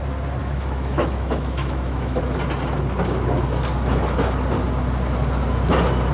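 Train wheels rolling past at track level as the train sets off: a steady low rumble with scattered sharp clicks and clunks as the wheels cross the rail joints.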